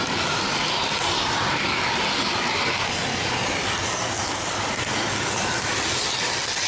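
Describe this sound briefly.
N gauge model train running along its track, heard close up from on board: a steady rolling hiss and rattle of small wheels on rail.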